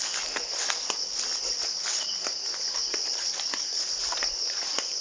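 Steady high-pitched chorus of insects, with light footsteps and rustling through grass as scattered soft clicks.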